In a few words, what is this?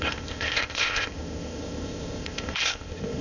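shaker bottle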